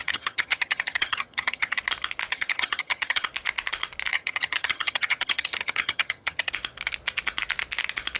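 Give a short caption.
Fast typing sound test on a clicky mechanical keyboard with Kailh Box Jade-type click-bar switches: a dense, rapid run of sharp clicks with only brief pauses.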